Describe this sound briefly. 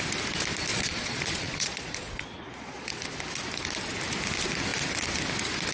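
Wood campfire crackling, with a steady hiss of burning logs and many sharp pops throughout.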